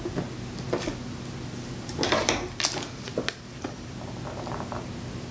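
Light handling noises of a paper card and marker: a few short clicks and rustles, bunched around the middle, over a low steady hum.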